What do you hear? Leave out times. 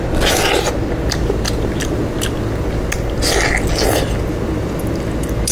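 A man biting into and chewing a braised chicken head, with wet mouth sounds and many small crunching clicks.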